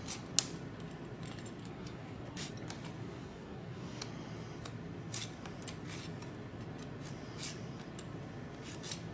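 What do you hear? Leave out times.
Small kitchen knife cutting the skin off pieces of pumpkin by hand, making faint, irregular clicks and scrapes.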